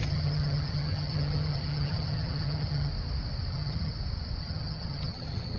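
Insects trilling steadily on one high, continuous note, over a low rumble on the microphone.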